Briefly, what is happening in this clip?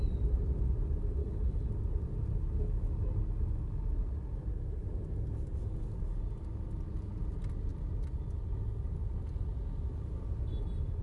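Steady low road and engine rumble of a vehicle driving through town traffic, heard from inside the vehicle.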